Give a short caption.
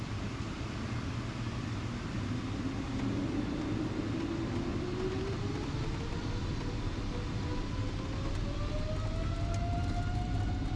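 Airliner cabin noise from inside the cabin.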